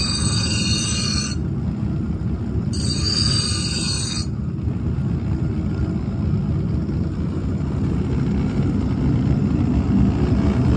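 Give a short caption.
Bench grinder running with a steady low hum while a leaf-spring steel cleaver blade is pressed against its wheel, giving a high grinding screech on each pass.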